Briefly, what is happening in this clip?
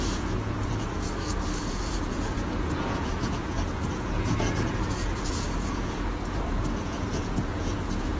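Pen scratching faintly across paper in quick irregular strokes as cursive handwriting is written.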